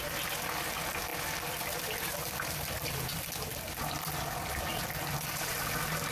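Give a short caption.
Chicken wings deep-frying in hot oil in a frying pan: a steady sizzle full of small crackles and pops as more raw wings are laid into the oil.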